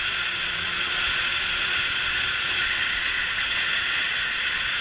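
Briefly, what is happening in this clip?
Steady rush of wind and engine noise from a sport motorcycle riding at highway speed, picked up by a bike-mounted camera.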